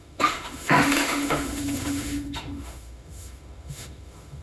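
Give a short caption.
Handling knocks and pats as lumps of soft clay are pressed onto a metal potter's wheel head to hold an upside-down bowl for trimming.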